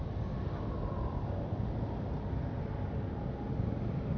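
Steady low rumble of motor-vehicle traffic outdoors, even throughout with no revving or sudden sounds.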